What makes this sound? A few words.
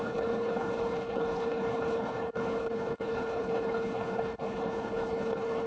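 tree frog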